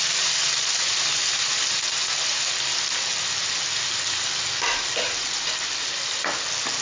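Chopped onions sizzling in hot oil, a steady frying hiss, with a few light knocks a little past halfway and a wooden spatula starting to stir them near the end.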